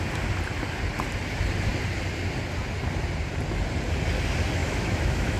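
Small waves washing onto a sandy beach, a steady surf hiss, with wind rumbling on the microphone.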